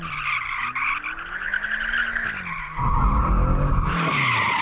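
BMW M5 CS drifting in circles to warm its tyres: the rear tyres squeal steadily while its 4.4-litre twin-turbo V8 revs rise and fall. A heavy low rumble comes in about three seconds in, the loudest part, for about a second.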